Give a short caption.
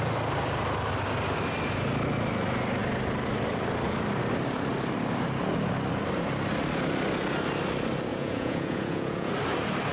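Aircraft engines running at high power: a loud, steady drone whose low pitch drifts slowly up and down.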